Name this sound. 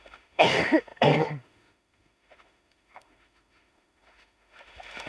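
cough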